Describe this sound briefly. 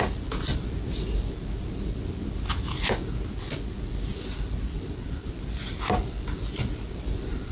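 Tarot cards being drawn from the deck and laid one by one onto a tabletop: faint scattered taps and soft swishes of card sliding on card.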